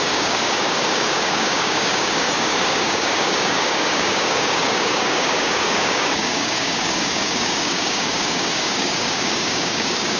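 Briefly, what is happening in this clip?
A waterfall's steady, loud rush of falling water, with no pitched tones or distinct impacts.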